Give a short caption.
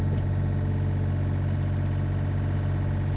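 Mini excavator's diesel engine running steadily as the machine digs a trench.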